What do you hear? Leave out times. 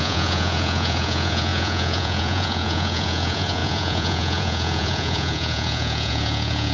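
Tractor diesel engine running steadily under load while pulling a rotavator through wet soil.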